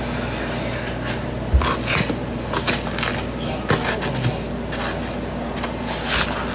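Kitchen handling noises: a few scattered clicks and knocks, with a dull thump about one and a half seconds in and the sharpest clicks shortly after it and about three and a half seconds in.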